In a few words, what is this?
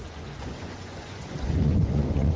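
rumble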